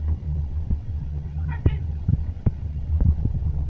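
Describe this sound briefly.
A vehicle's low, steady rumble heard from inside the cabin as it moves along a flooded road, with several sharp knocks. Brief snatches of voices come through now and then.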